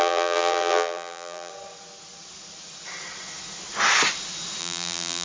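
Steam locomotive C108 blowing its whistle, which cuts off about half a second in, followed by steam hissing. A short, sharp blast of steam comes about three and a half seconds in, and the hiss then grows steadily louder toward the end.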